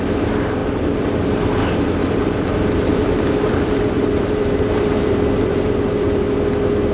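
A motorhome's engine and road noise heard from inside the cab at highway speed: a steady low rumble. A steady whine comes in about two and a half seconds in.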